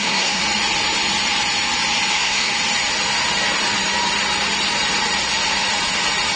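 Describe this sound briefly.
Sawmill bandsaw running steadily while red meranti boards are fed through it, a continuous machine hum with a steady tone.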